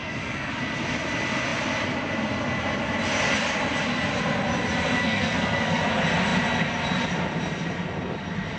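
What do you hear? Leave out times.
Boeing 747-400F's four turbofan engines running as the jet lines up on the runway.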